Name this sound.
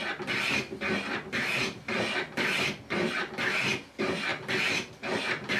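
hand plane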